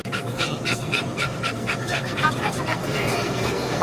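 A small curly-coated dog panting fast, about five or six breaths a second, for roughly two seconds, over a steady low hum from inside the car. It is followed by a few short rising and falling high-pitched sounds.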